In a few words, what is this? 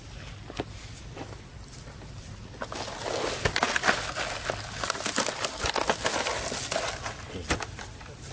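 dry leaves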